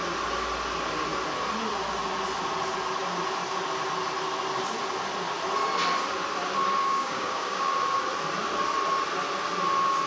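Radio-controlled scale wheel loader's electric drive and hydraulic pump whining steadily as it climbs a dirt pile and works its bucket. About five and a half seconds in, the pitch rises and a reversing beeper starts, beeping about twice a second.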